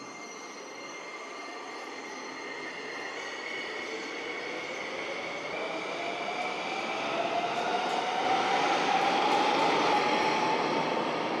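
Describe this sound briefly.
Subway train gathering speed: its running noise grows steadily louder while a whine climbs in pitch.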